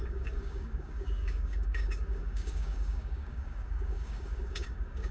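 Small twig fire crackling in the fire base of a Kelly Kettle chimney kettle, with scattered sharp crackles and clicks over a steady low rumble.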